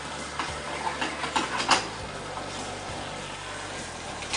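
Sauce sizzling in a small frying pan on a gas burner while a wooden spatula stirs it, with a run of sharp knocks and scrapes of the spatula against the pan, loudest about two seconds in, and a few more near the end.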